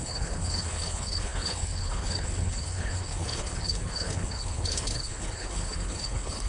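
Insects chirping in a steady, even rhythm of about three chirps a second, over a constant high-pitched drone. A few faint clicks come about four and a half seconds in and again near the end.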